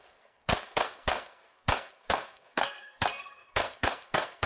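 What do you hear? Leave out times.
Glock 17 9mm pistol fired rapidly through a stage, many shots mostly in quick pairs.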